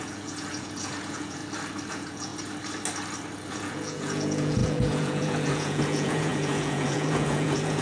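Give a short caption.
Candy Grand'O Vita washing machine taking in water for a deep rinse: water rushing into the drum with a steady electrical hum.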